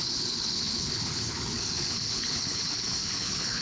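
Heat-gun attachment blowing hot air onto heat-shrink tubing, a steady even hiss.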